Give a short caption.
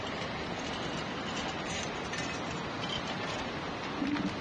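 A cast net being handled and shaken out over a bucket: a few sharp clicks and light rattles from the net.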